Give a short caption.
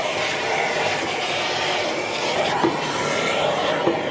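Vacuum running loud, its hose nozzle working inside a benchtop CNC mill's enclosure.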